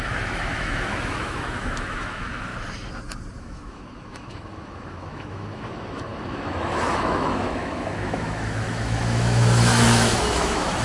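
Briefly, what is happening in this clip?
Street traffic.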